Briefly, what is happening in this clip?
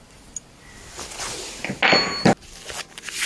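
Hand sanding with sandpaper.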